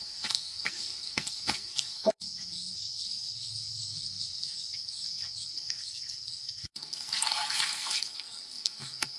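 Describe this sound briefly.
Steady, high, trilling chorus of insects.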